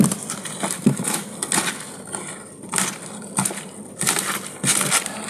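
A hand squeezing and kneading salted slices of bitter melon in a plastic colander, working out the bitter sap: irregular wet squelches and crackles, with a dull thump about a third of half a second in.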